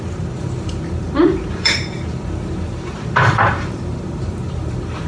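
Spoon clinking and knocking against a cereal bowl a few separate times, the loudest a quick double knock about three seconds in.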